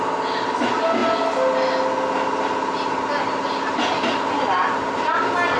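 Tobu 8000-series electric train pulling out of a station, heard from inside the cab, with a steady electrical hum. Wheels click over rail joints in pairs about half a second in and again about three and a half seconds in. A voice comes in near the end.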